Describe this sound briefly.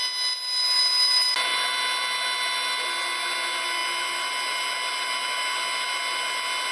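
CNC router spindle running with a steady high whine as its ball-nose bit takes a light finishing pass along a Douglas fir leg turned on the rotary axis.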